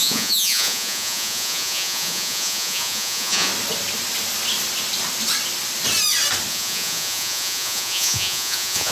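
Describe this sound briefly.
Metal baking pan going into a gas oven.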